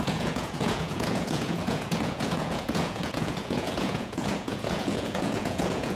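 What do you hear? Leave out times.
Fast, overlapping thuds of many fists punching hand-held foam strike pads in a full-power punching drill.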